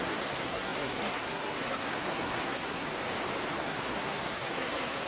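Waterfall: a steady, loud rush of falling water.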